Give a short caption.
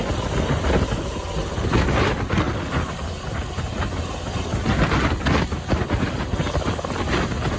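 HM Coastguard Sikorsky S-92 helicopter running close by: steady rotor and twin turbine engine noise.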